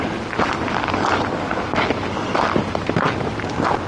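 A hiker's footsteps on a dry dirt forest trail strewn with leaf litter, at a steady walking pace of about one and a half steps a second.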